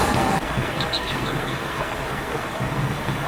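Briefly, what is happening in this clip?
Steady engine-like running noise with a constant hiss.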